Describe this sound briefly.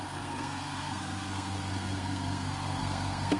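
Kölner 4 hp silent air compressor, several motor-pump heads on a 200-litre tank, running with a steady even hum, with a few brief clicks.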